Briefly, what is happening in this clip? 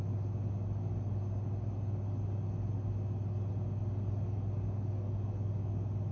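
Steady low hum of store background noise, unchanging throughout, with no distinct events.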